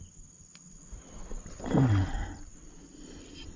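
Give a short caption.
Steady high-pitched drone of insects at the riverbank.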